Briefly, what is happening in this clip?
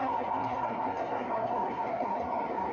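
MTH O gauge model Union Pacific SD24 diesel and its freight cars rolling past on the track.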